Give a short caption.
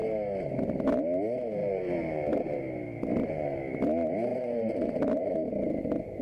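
Dirt bike engine heard from on board, revving up and down again and again under the throttle, with frequent knocks and rattles as the bike goes over rough ground.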